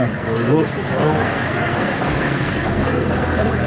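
A 4x4 vehicle's engine idling steadily, with men's voices over it in the first second or so.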